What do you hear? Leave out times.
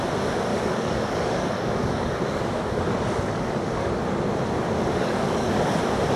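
Surf from a building hurricane swell breaking on a beach.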